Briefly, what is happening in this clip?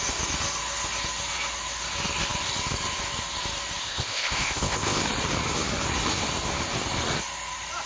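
Sawmill band saw running with a steady tone.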